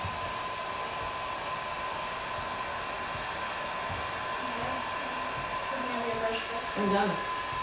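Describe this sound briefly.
Handheld electric heat gun blowing steadily, drying paint on a canvas, its air noise carrying a constant whine.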